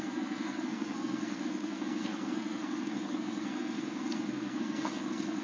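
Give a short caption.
A steady, unbroken motor-like drone, with a few faint light clicks of fingers against steel plates.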